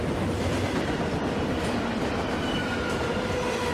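Double-stack intermodal freight train cars rolling past: a loud, steady rumble of steel wheels on rail with clickety-clack. Faint high whining tones come in during the second half.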